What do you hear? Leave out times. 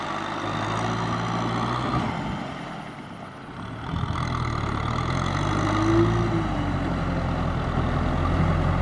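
Tractor's diesel engine running steadily while pulling a disc harrow through a flooded, muddy paddy.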